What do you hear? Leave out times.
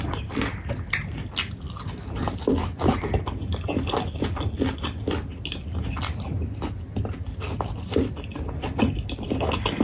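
A person chewing food close to the microphone, with many short, sharp clicks and mouth noises.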